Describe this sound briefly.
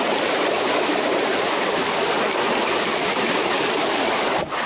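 Water rushing steadily down a small ditch.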